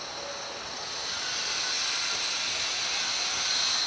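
Pen writing on paper: a soft, steady scratching hiss that grows a little louder over the first second or two and then holds.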